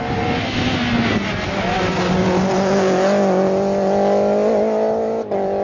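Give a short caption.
Two rally cars passing one after the other at full throttle. Each engine revs up hard and steps down in pitch at each upshift.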